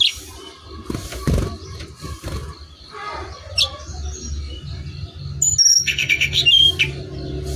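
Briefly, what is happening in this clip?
Brown-chested jungle flycatcher (sikatan rimba dada coklat, SRDC) calling on a bird-keepers' lure recording.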